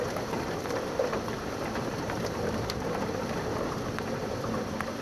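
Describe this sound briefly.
Heavy rain from a supercell thunderstorm falls steadily, with many sharp drop taps against the window glass.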